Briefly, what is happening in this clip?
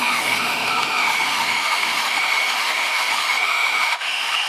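The battery-powered OfficeWorld Autofeed electric pencil sharpener runs.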